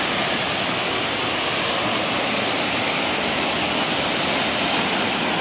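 Steady rushing of a waterfall about 50 metres high and of the rocky stream running below it.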